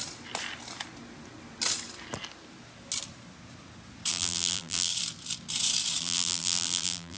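Quarters clinking and jingling in the stainless metal coin tray of a bulk candy machine as a hand stirs them. There are a few separate clinks first, then a dense run of jingling from about three and a half seconds in until near the end, over a steady low hum.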